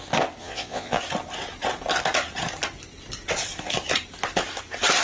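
Cardboard packaging being handled and opened by hand: scattered rustles, scrapes and light ticks, with a few louder scrapes near the end.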